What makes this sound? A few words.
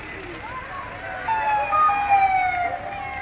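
siren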